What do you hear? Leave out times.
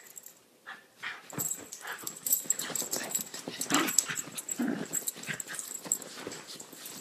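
A small Chiweenie and a rat terrier/Chihuahua mix play-fighting, with play growls and the scuffle of paws and bodies on bedding coming in irregular bursts.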